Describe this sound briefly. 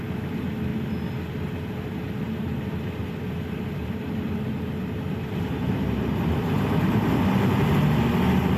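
Mercedes-Benz O 405 city bus running on the road, its inline-six diesel engine heard throughout.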